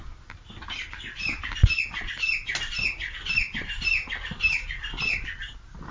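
A small bird singing a quick string of repeated high chirping notes, about two or three a second, for about five seconds. A single sharp knock about one and a half seconds in is the loudest sound.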